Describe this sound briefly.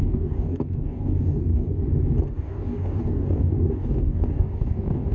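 Wind buffeting the microphone of a bicycle-mounted action camera riding at racing speed in a bunch of road cyclists. The result is a steady, loud low rumble with a few faint ticks over it.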